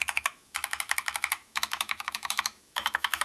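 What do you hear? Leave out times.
Typing on an Akko 3068B mechanical keyboard in stock form, with Akko's own switches, factory-tuned stabilizers and Akko ASA-profile PBT keycaps.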